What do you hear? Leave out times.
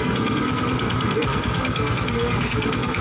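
Fuel-injected Honda motorcycle engine idling steadily, with an even rapid low pulse.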